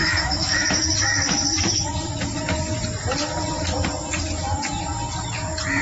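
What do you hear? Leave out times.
Crows cawing and other birds calling.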